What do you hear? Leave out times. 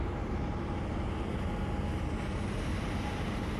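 Steady low rumble of marine engines carried across the harbour water, with a faint whine that comes and goes.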